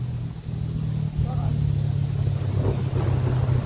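A golden retriever leaps from the bank into a pond with a splash about two and a half seconds in, to swim out for a retrieve. Under it runs a steady low motor hum.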